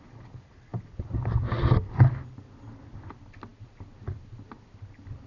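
Mountain bike rattling down a rough singletrail: scattered knocks and clatter, with a louder rough burst about one and a half seconds in that ends in a hard knock.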